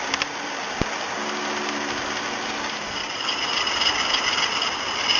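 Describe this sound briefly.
Model train running on garden railway track, approaching and passing close by.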